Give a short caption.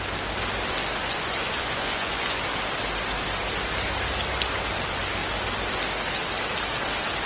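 Steady hiss and light patter of falling water, with faint scattered ticks throughout.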